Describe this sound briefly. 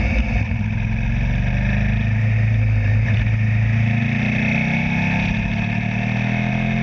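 Suzuki SV V-twin motorcycle engine heard from onboard while riding, its revs rising and falling several times through the bends.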